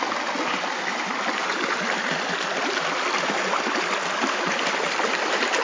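Stream water cascading over mossy rocks in a small waterfall: a steady rushing and splashing.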